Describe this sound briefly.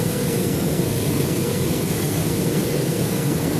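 Steady jet engine and airflow noise of a Boeing 737 airliner heard inside the passenger cabin, with a faint constant whine running through it.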